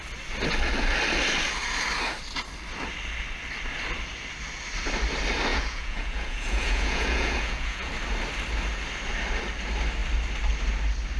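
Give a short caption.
Wind buffeting the camera microphone as a snowboard rides fast downhill.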